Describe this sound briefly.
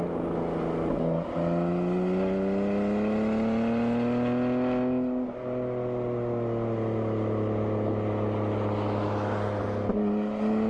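BMW G80 M3's twin-turbo 3.0-litre inline-six, fitted with a non-resonated single midpipe, being driven hard on track.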